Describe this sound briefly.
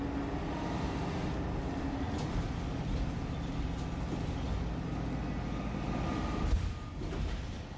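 Cabin noise of a Nova LFS diesel transit bus under way: its Cummins L9 engine and ZF six-speed driveline drone steadily over road rumble.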